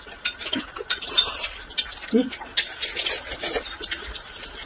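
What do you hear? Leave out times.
Wooden chopsticks clicking and scraping against a small glass bowl of dipping sauce and the dishes, in quick irregular taps, with a couple of short hums from the eater.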